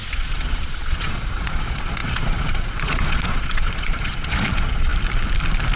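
Mountain bike (a YT Capra) descending fast over rough grass, with a steady low rumble of wind buffeting the microphone and frequent sharp rattling ticks from the bike over the bumpy ground.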